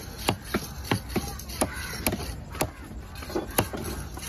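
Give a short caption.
Knife blade knocking on a wooden chopping block as fish flesh is sliced and chopped into chunks.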